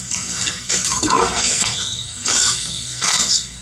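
Close, small sounds of macaques nursing and feeding: irregular short clicks and rustles, the loudest a little over a second in.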